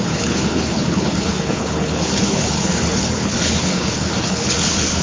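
Steady low motor hum over continuous outdoor background noise.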